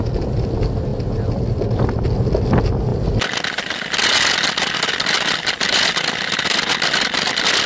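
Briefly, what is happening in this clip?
Riding noise from a bicycle-mounted camera on a wet road.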